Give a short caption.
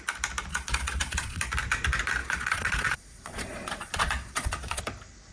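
Typing on a hand-wired mechanical keyboard with red switches and 3D-printed low-profile keycaps fitted with rubber rings to quiet them.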